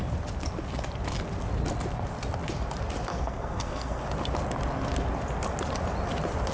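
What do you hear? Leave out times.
Several horses walking on a dirt path: irregular hoof clops over a steady low rumble.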